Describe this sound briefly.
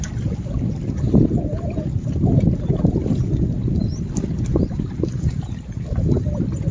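Lake water lapping and sloshing against shoreline rocks, mixed with wind rumbling on the microphone; an uneven, mostly low-pitched wash of sound with no voices.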